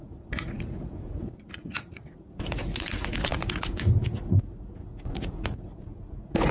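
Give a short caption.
Close-up rustling and crinkling of plastic packaging and cosmetic items being handled, in irregular clusters with sharp clicks and taps.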